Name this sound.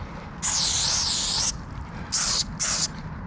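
spray can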